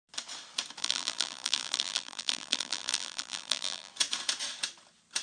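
Typewriter keys clacking in a rapid flurry of strikes, thinning out to a few single strikes near the end.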